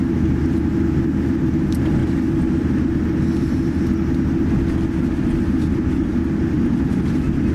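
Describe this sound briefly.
Steady cabin noise inside a Boeing 787-8 airliner taxiing: an even, low rumble and hum from the idling engines and cabin air, unchanging throughout.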